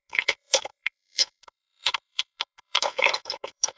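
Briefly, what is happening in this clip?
Typing on a computer keyboard.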